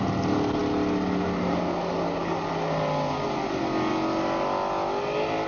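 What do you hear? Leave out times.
Drag car's engine revving hard through a tyre-smoking burnout, its pitch climbing and wavering.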